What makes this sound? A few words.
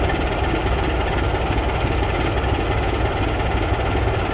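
locomotive engine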